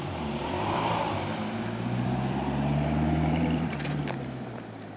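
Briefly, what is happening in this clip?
Corvette V8 running as the car pulls out.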